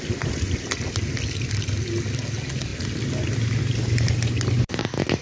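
Open wood fire crackling with scattered sharp pops over a low steady rumble. About four and a half seconds in this breaks off and cooking oil is poured from a plastic jerrycan into a metal cooking pot.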